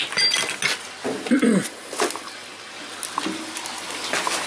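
Handling noise of car parts being put down and moved among other parts: a run of light clicks and knocks in the first second, a louder knock about one and a half seconds in, then a few softer clicks before it goes quieter.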